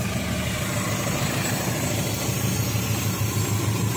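Diesel locomotive engine running, a steady low hum.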